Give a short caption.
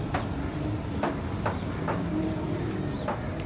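Butcher's knife cutting down between beef ribs.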